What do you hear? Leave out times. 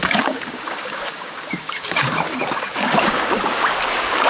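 Kayak moving down a shallow river: water splashing and lapping around the hull with frequent short paddle splashes.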